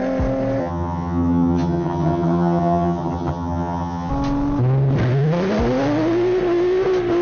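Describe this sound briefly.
Sports car engines accelerating hard through the gears. The pitch climbs during each pull and drops at each shift, with abrupt cuts between clips.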